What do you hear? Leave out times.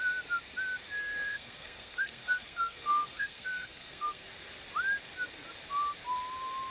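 A person whistling a casual tune: a string of short pure notes, several sliding up into the note, ending on a longer, lower held note.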